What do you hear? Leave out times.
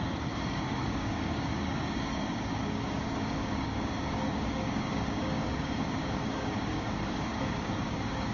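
Case IH combine's diesel engine running steadily at working speed while its unloading auger empties wheat into a grain truck: a constant, unbroken mechanical drone.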